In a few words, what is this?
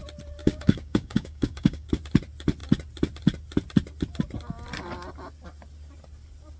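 feed pouring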